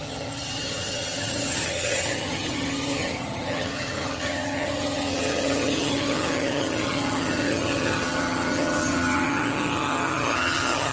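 A small engine running steadily at one unchanging pitch, over a hiss of wind and road noise. It wavers briefly and gets a little louder about 10 seconds in.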